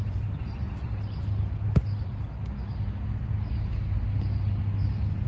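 A soccer ball kicked once, a single sharp knock about two seconds in, over a steady low outdoor rumble.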